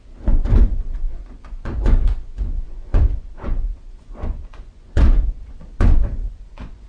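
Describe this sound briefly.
Irregular knocks, bumps and clatter of things being handled and moved about at a wooden shelf while a DVD player is hooked up.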